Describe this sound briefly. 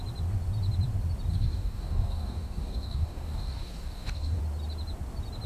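Outdoor ambience.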